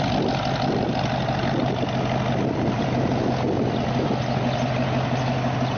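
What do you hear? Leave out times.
Ramjet 350 small-block V8 idling steadily.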